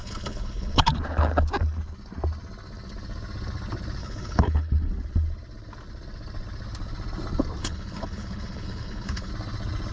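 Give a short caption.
A boat's motor running steadily, with a few knocks and short bursts of clatter.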